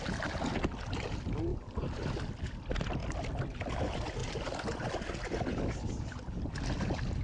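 Wind buffeting the microphone over water slapping and splashing at a small boat's hull. A hooked Atlantic bonito splashes at the surface beside the boat as it is grabbed by hand, adding short irregular splashes.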